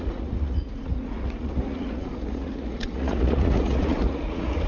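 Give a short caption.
Mountain bike ridden along a dirt trail: a steady rush of wind on the microphone and tyre noise, with a few sharp knocks from the bike going over bumps.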